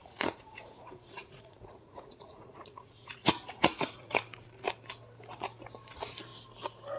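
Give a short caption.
Close-up eating sounds of mutton curry and rice eaten by hand: chewing, lip smacks and wet mouth clicks, with sharper clicks now and then.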